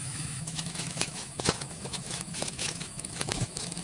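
Scattered sharp clicks and crinkles, starting under a second in, as a sweet potato is laid among lumps of charcoal in a small ground fire pit.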